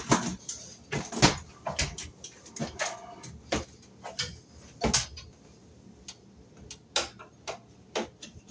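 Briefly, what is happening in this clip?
Irregular clicks, knocks and clatters of hand tools and small fan hardware being handled.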